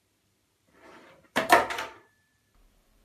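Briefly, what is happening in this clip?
Small toiletry items on a bathroom windowsill knocked and clattering as a cat paws at them.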